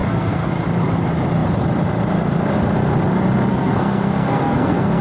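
Motorcycle engine running steadily at an even cruising speed while riding, with road and wind noise, recorded on a phone.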